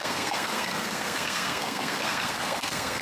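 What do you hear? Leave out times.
Small waves lapping and trickling against a stony lake shore, a faint steady wash with light splashes.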